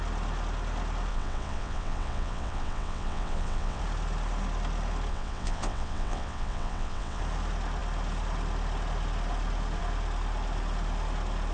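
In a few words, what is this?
car engine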